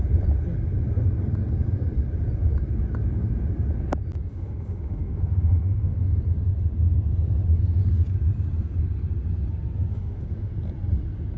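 Steady low rumble of a moving road vehicle, its engine and tyres on the road heard from inside. A single sharp click about three and a half seconds in.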